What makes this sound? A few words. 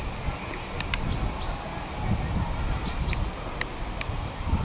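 bird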